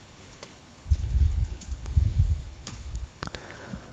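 A few faint computer mouse clicks, scattered through the second half, over near-silent room tone with a faint low rumble in the middle.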